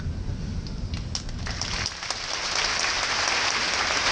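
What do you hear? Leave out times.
Audience applause in a large hall.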